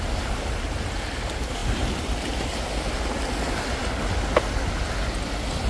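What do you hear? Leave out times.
Small sea waves washing steadily over rocks and a pebble beach.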